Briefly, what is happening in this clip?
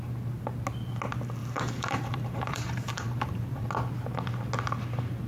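A knife scraping and picking at the clear plastic wrap on a rolled poster, in scattered crinkles, scratches and clicks.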